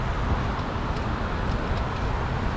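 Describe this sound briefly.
Steady rush of wind and road noise while riding a bicycle along a road, with motor traffic around.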